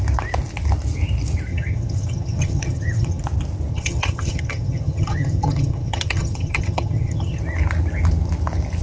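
Vervet monkeys chewing and crunching dried corn kernels close by, with scattered sharp clicks as kernels are bitten and picked off the wooden stump, one louder click about halfway through.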